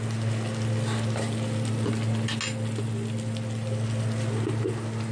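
A spatula stirring onion paste frying in oil in a karahi, scraping and knocking against the pan in a few short clicks, with two close together about four and a half seconds in. A steady low hum runs underneath.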